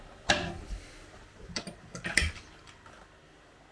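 A few sharp clicks and knocks as a galley countertop hatch lid is pressed, unlatched and lifted open. The loudest knocks come about half a second in and again a little past two seconds.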